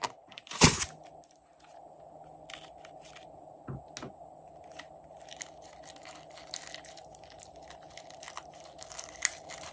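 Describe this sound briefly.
A filled rubber balloon squeezed and rubbed by hand: two long bursts of crackling and squeaking rubber.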